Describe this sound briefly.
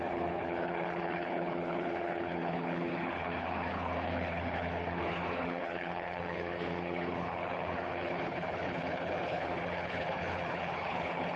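NHIndustries NH90 twin-turbine helicopter in flight, its four-blade main rotor and turbines running steadily loud. Its held tones shift slightly in pitch as it manoeuvres.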